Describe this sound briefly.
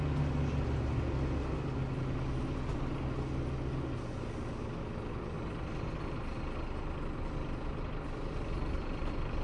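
Scania CN270UB city bus heard from inside the passenger cabin while driving: engine running with road and body noise.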